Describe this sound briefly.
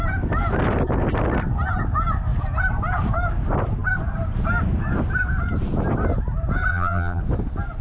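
A dense chorus of snow goose calls: many short, high, overlapping honks, one after another without a break.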